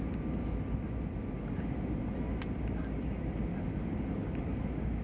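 Airbus A320 cabin noise in flight during the descent: a steady low rumble of the engines and rushing air, heard from inside the cabin.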